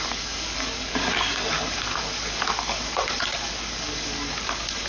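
Several light, scattered plastic clicks and crinkles as a small package of dried basil is opened and handled by hand.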